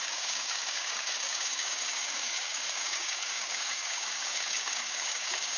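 A small natural waterfall pouring steadily onto rocks and into a shallow stream pool, a constant even splashing of falling water with little low rumble.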